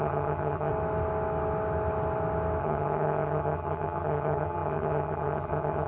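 Steady machine hum with a low rumble and several steady tones held throughout.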